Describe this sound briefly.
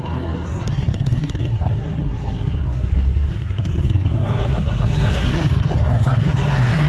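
Small motorcycle engines running close by, a steady low drone, with people's voices over it.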